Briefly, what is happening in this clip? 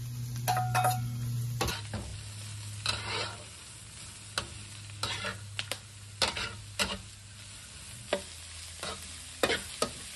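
Vegetables stir-frying in a wok over a wood fire: steady sizzling, with a metal utensil repeatedly scraping and clinking against the wok.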